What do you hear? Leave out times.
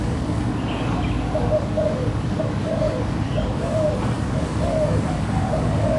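Spotted dove cooing.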